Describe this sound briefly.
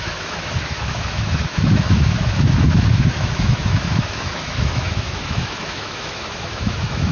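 Wind buffeting the microphone in low, uneven rumbles over a steady rushing hiss.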